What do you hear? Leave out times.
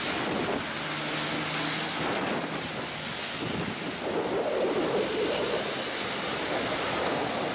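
Wind buffeting the microphone over the hiss of traffic on a wet road.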